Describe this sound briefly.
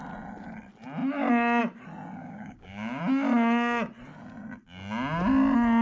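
Cattle mooing.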